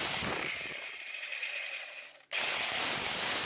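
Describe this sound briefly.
Parkside PBH 1500 F6 hammer drill in chisel-only mode with a flat chisel, hammering into a wall and chipping the surface away.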